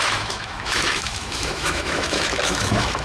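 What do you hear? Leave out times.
A cardboard shipping box being handled and unpacked, with the cardboard flaps rustling and scraping in several irregular bursts.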